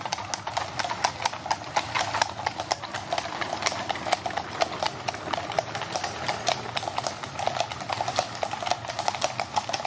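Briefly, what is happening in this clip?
Hooves of several carriage horses clip-clopping on an asphalt road as horse-drawn carriages pass one after another, a dense, unbroken clatter of hoofbeats.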